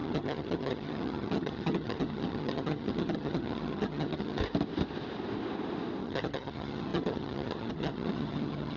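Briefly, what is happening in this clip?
Aerial fireworks going off in a dense, unbroken barrage.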